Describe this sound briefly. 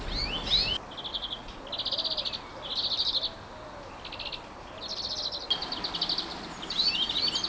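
Greenfinches singing: repeated bright twittering trills and chirps, in several short passages that change abruptly. A low rumble lies under some passages.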